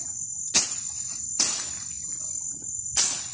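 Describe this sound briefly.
Night insects chirring steadily.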